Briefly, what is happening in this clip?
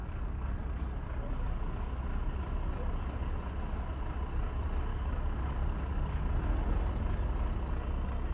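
Road traffic with a bus close by: a steady low engine rumble.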